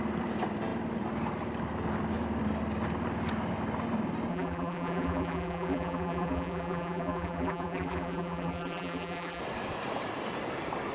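Outboard motor running steadily as the small boat trolls, a constant low hum with a couple of steady tones under a wash of noise. A higher hiss joins about eight and a half seconds in.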